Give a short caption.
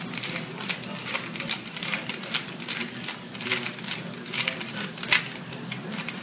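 Rubik's cube faces being turned by hand.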